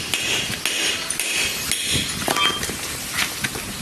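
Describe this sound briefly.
Club hammer striking a steel tube used as a drift on a cast metal housing.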